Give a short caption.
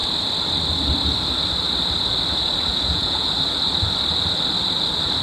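Steady, unbroken high-pitched cricket chorus in the woods.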